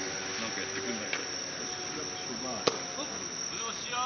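A steady high insect chirring under faint, distant voices calling across the field. A single sharp knock of ball play comes about three seconds in.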